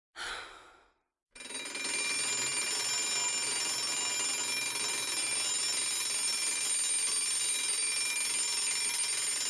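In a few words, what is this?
alarm clock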